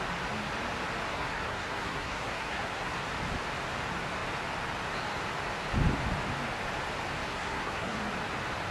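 Steady outdoor background hiss with wind on the microphone, and one brief low thump about six seconds in.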